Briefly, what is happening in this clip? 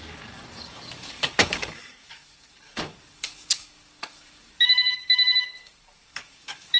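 Landline telephone ringing in the British double-ring pattern.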